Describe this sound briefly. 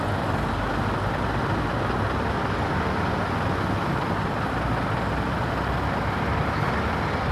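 Steady road traffic noise: the low hum of idling and passing car, bus and motorbike engines with tyre noise.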